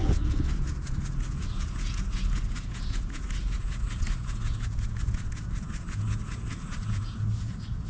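Fingers scratching a Shiba Inu's chin and cheek fur: a rapid, continuous scratchy rustling.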